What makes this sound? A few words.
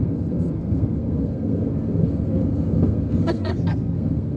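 car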